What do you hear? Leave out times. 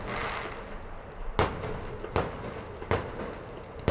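Aerial fireworks going off.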